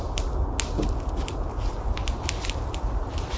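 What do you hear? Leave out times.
Large groundsheet tarp rustling and crackling as it is handled and shaken out, giving many irregular sharp crinkles over a steady low rumble.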